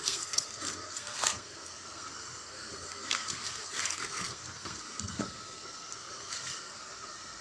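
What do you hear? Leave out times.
Firewood burning in the firebox of a wood-fired brick-and-clay stove under a pot of water, crackling with irregular sharp pops over a faint steady hiss.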